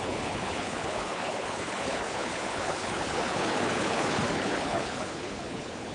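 Surf breaking on a sandy beach: a steady wash of waves, growing louder about three to five seconds in as a wave breaks close by.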